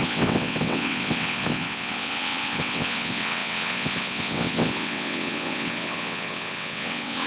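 Power tool with a hook-and-loop sanding disc grinding down a flat aluminium bracket. The motor runs with a loud, steady whine whose pitch sags and recovers as the disc is pressed onto the metal, then stops abruptly near the end.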